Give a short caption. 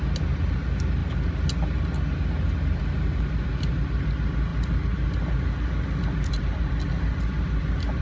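Steady low mechanical rumble, with faint, scattered light ticks of a steel hand scaler working on a dog's teeth.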